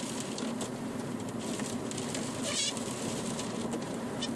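Car driving, heard from inside the cabin: a steady low engine and road hum. A brief high warbling squeak comes about halfway through.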